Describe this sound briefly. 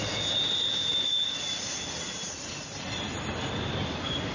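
Double-stack intermodal freight cars rolling past, with a steady rumble of wheels on rail and high-pitched wheel squeals that come and go several times.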